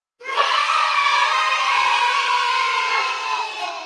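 A group of children cheering together in one long, slightly falling shout that starts suddenly about half a second in and fades away at the end.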